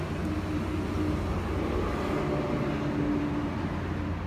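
A steady low mechanical hum with a faint pitched drone, a little louder through the middle.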